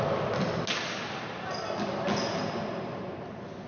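Futsal ball kicked and bouncing on a wooden indoor court, two sharp thuds about one and two and a half seconds in, echoing in a large sports hall, over players' shouts and hall chatter.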